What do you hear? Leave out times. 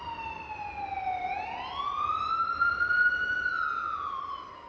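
An emergency-vehicle siren wailing.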